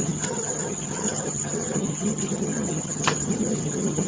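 Wood fire burning with a low crackle, under a steady high trill of insects, likely crickets. One sharp pop from the fire about three seconds in.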